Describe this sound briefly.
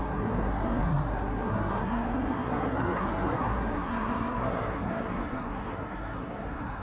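Street ambience.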